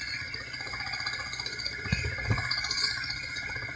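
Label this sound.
tractor engine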